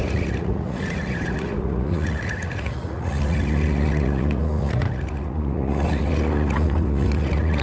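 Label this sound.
fishing reel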